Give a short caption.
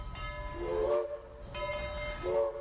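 Southern Railway 4501 steam locomotive approaching, rumbling ever louder.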